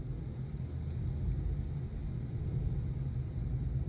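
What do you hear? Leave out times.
Nissan Fairlady Z (Z34) driving.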